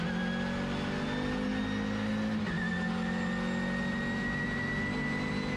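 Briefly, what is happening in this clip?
Audi S2-R Quattro race car's turbocharged five-cylinder engine under racing load.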